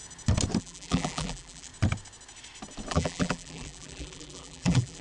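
Typing on a computer keyboard: quick bursts of key clicks, with one louder, sharper click near the end.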